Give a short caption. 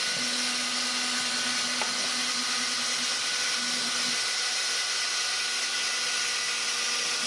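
DeWalt cordless drill running steadily with a motor whine as its bit bores through a piece of driftwood.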